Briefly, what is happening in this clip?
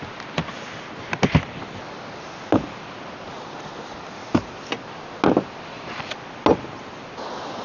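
Camping gear being handled and set down at a pickup truck: more than a dozen irregular sharp knocks and clacks.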